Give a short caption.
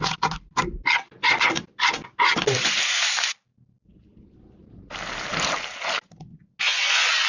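Close-miked kitchen sounds of food being handled and cooked.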